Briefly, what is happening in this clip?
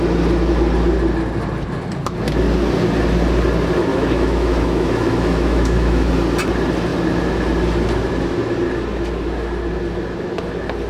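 Steady, loud hum of commercial kitchen machinery.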